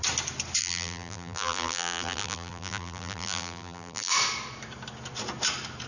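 Metal parts clinking and rattling as the brake cable, its spring and the adjuster are worked off the rear drum brake arm of a Honda TRX300 ATV. The sounds come as half a dozen separate short clanks and rattles, under a faint low hum.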